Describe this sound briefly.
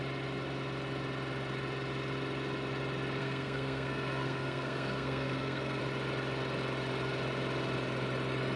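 Fiat 1380 DT tractor's six-cylinder diesel engine running steadily under heavy load while ploughing through wet ground.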